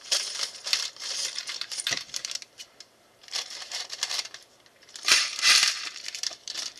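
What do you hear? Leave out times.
Small plastic building bricks clattering as they are tipped out of plastic bags into plastic tubs, with bags crinkling and many rapid clicks.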